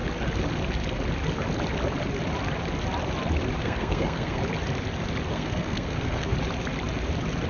Rüttenscheid, Essen, Deutschland - essen, rüttenscheider markt, old market fountain
Am Rüttenscheider Markt. Der Klang des alten, wieder restaurierten Marktbrunnens
At the market place. The sound of the old, now renovated market fountain.
Projekt - Stadtklang//: Hörorte - topographic field recordings and social ambiences
Essen, Germany, 26 April, 13:30